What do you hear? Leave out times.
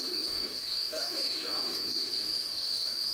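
A cricket trilling steadily on one high note without a break, with a faint low murmur beneath it.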